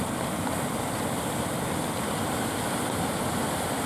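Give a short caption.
Steady wash of breaking surf and wind on the microphone, with the low drone of outrigger fishing boats' engines beneath it.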